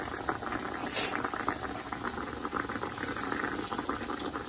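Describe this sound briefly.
Thin coated pieces of deer backstrap shallow-frying in hot grease in a cast-iron skillet: a steady, dense crackle and sizzle.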